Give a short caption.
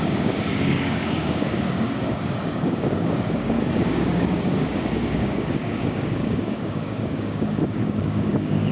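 Road traffic: motor vehicle engines running, their pitch rising and falling as they speed up and slow down, over a steady road noise.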